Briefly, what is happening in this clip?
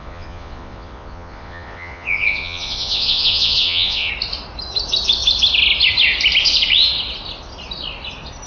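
A songbird singing.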